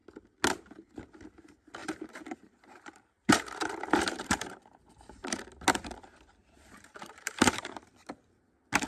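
Rubber boots stomping on a large black plastic plant pot, the plastic cracking and snapping apart under each stomp. Sharp cracks come every second or so, with a longer run of crackling about three and a half seconds in.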